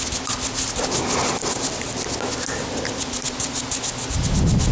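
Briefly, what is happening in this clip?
Soft rubbing and scratching sounds close to a microphone, with a few faint clicks.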